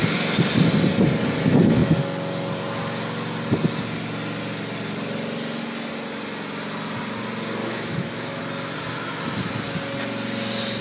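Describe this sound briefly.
A steady engine hum at an even pitch.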